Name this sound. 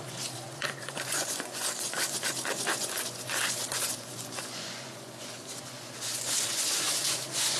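paper towel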